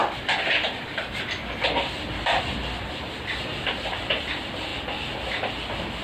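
Whiteboard eraser wiping marker off the board in quick strokes, heard as a run of short scuffs and taps. The loudest comes about two seconds in, with fainter ones after.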